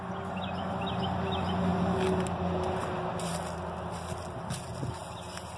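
A motor vehicle passing by, its engine and road noise swelling to a peak about one and a half seconds in and then fading away, with a few faint high chirps early on.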